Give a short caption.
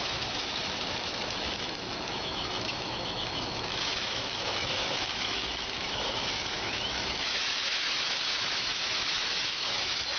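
Chicken wings sizzling and crackling on the hot grate of a charcoal-and-wood smoker, a steady hiss with many small pops and occasional light clicks.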